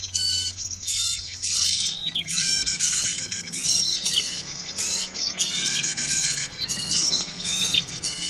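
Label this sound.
songbirds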